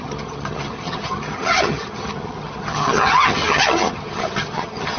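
A zipper being pulled twice: a short pull about two seconds in, then a longer, louder pull a second later.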